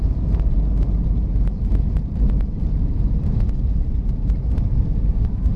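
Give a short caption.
Cabin noise inside an Airbus A320: a steady low rumble of engines and airflow.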